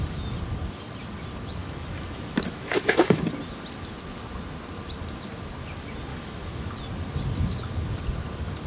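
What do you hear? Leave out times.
Small birds chirping on and off over a low, steady outdoor rumble.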